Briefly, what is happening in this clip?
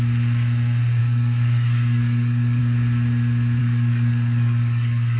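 Electric motor and propeller of an Art-Tech Wing Tiger RC trainer plane in flight, heard from a camera mounted just behind the propeller: a loud, steady drone that holds nearly the same pitch throughout, over a rush of air.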